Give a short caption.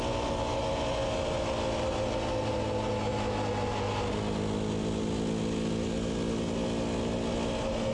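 Yamaha Raptor 700 ATV's single-cylinder four-stroke engine running at road speed.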